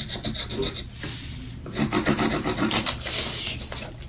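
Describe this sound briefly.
Orange coloured pencil rubbing back and forth on paper in quick strokes, colouring in a shape.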